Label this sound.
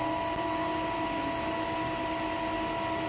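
computer fan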